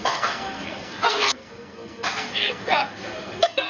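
A young woman's short wordless cries and nervous laughs, several brief bursts whose pitch swoops up and down, as a live octopus clings to her hand; a short sharp tap near the end.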